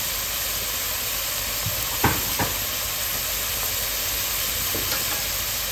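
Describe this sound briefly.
Diced onion, carrot and celery sizzling in a heavy pot, with a steady hiss.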